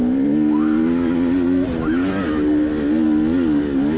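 Dirt bike engine running under way at steady moderate revs, its pitch rising and dipping slightly a few times as the throttle is worked.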